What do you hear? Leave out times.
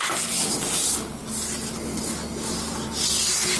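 Coated paper being folded and creased by hand: a few short rustles and rubs as fingers press and run along the folds.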